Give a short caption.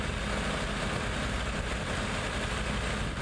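Engine of a Holmatro hydraulic rescue power unit running steadily, powering the hydraulic cutting and spreading tools during an extrication.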